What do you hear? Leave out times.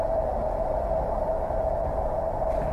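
Steady, even hiss-like noise, strongest in a narrow mid band.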